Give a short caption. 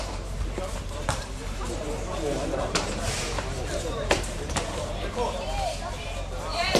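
Indistinct voices of onlookers and coaches.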